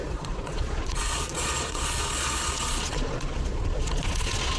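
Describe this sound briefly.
Bicycle freewheel ratchet ticking as the bike coasts, over a steady low rumble.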